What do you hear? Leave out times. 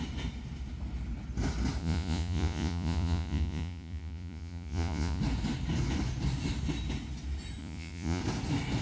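Freight train rolling past, a heavy low rumble with wheels clacking over the rails.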